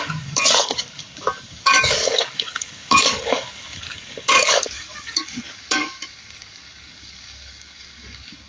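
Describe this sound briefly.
A metal spatula scraping and turning chunks of pig-head meat in a large metal wok, in irregular strokes with frying sizzle underneath; the meat is being dry-fried before the curry is finished.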